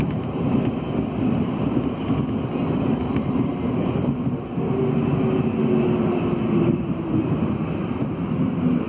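Running noise of an Alsthom NS 74 rubber-tyred metro train heard from inside the car while it moves through a station: a steady rumble, with a slightly falling whine for a couple of seconds midway.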